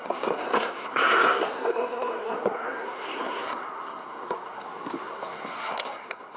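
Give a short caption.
Cardboard packaging being handled and opened.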